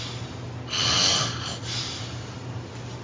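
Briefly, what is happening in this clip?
A man asleep on his side, snoring.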